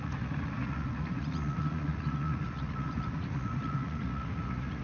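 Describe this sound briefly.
Outdoor ambience: a steady low rumble, with a faint, fast, even high-pitched ticking running over it.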